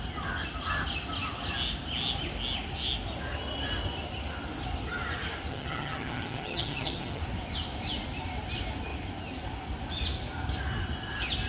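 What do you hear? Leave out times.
Squirrels and birds calling in a tree: many short, high chirps in quick runs, some harsher calls among them, over a low rumble of wind.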